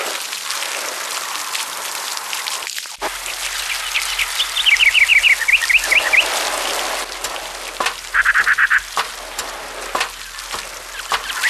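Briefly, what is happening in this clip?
A thin stream of water from a toy hand pump spattering onto mud, under wild birds calling.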